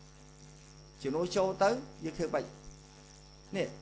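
A steady electrical hum, with a man speaking for a second or two in the middle and briefly near the end.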